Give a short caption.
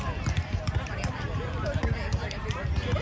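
Volleyball being struck by hands in play: a few sharp thumps.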